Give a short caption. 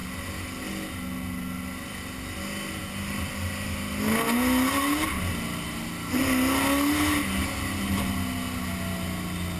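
Duramax LBZ 6.6-litre V8 turbodiesel pickup driving, heard from the truck bed.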